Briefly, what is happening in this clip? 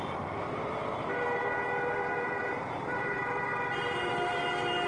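Vehicle horns honking in street traffic over steady road and engine noise.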